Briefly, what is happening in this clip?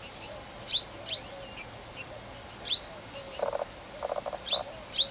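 Female purple-rumped sunbird calling: short, sharp, high chirps that sweep steeply down in pitch, repeated many times, singly or in quick twos and threes.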